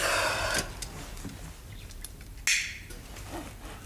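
A beer can's ring-pull snapped open about two-thirds of the way in: one sharp pop with a short hiss of gas. A brief rush of soft noise comes near the start.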